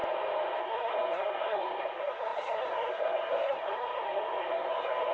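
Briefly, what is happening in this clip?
Steady static hiss from a CB radio receiver's speaker on channel 13 with the squelch open: no station is transmitting.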